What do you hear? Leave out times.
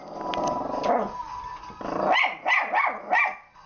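Boston terrier barking in quick repeated bursts, a few of the barks drawn out longer, at a person it sees outside.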